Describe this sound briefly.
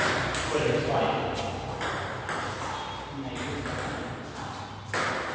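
Table tennis ball clicking off rubber paddles and the tabletop in quick exchanges during rallies, with voices talking between points.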